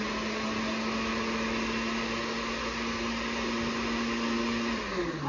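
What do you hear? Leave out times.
Countertop electric blender running.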